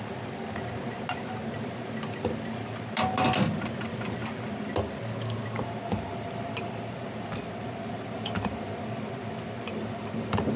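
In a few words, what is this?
kitchenware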